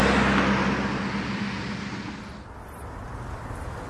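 Car engine and road noise heard from inside a moving car: a steady low drone that fades away over the last couple of seconds.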